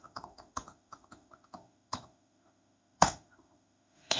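Typing on a computer keyboard: a quick run of key clicks for about two seconds, then a single louder key press about three seconds in, as the command is entered. A short hiss near the end.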